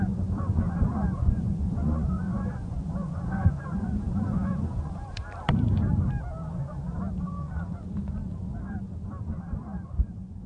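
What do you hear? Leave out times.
A large flock of geese flying overhead, many birds honking over one another in a constant chorus of short calls.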